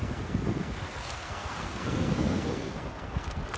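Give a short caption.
Small sea waves washing up and foaming over the sand at the water's edge, with wind rumbling on the microphone in uneven gusts.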